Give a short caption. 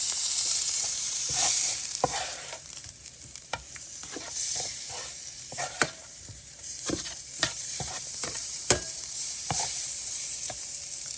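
Shrimp sizzling as they fry in a pan, stirred with a utensil that knocks and scrapes against the pan many times.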